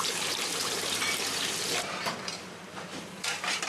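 Restaurant kitchen work: a steady hiss for the first two seconds, then clinks of pans and utensils with one sharp knock about three and a half seconds in.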